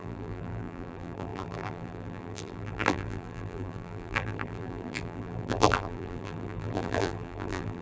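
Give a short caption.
Scattered clicks, knocks and rubbing of plastic parts and wiring as a Prestige induction cooktop is handled and reassembled.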